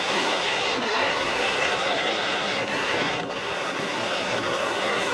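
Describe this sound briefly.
Long intermodal freight train rolling past: a steady rumble and clatter of the cars' wheels on the rails.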